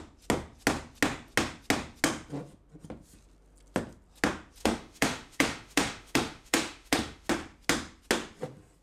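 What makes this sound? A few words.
hammer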